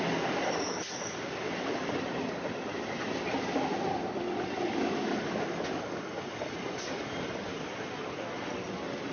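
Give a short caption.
Suburban electric multiple-unit local train passing close by at speed: a steady rumble of wheels on the rails, broken by sharp clicks as wheels cross rail joints.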